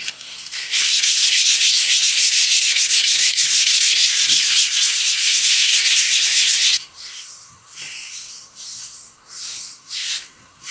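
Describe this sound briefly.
Leather sole being sanded by hand, abrasive rubbed back and forth over the leather in scratchy strokes. A quick light flurry comes early.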